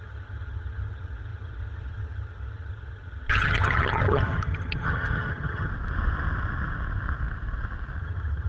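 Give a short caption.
Shallow sea water washing against and over a camera sitting at the waterline.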